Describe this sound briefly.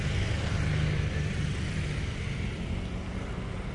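A motor vehicle passing by.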